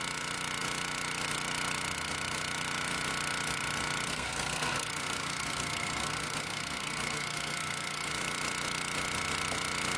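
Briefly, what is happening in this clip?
Jansen HS-22A62 log splitter's 6.5 PS single-cylinder OHV petrol engine running steadily, driving the hydraulic pump. Its note shifts several times as the splitter works.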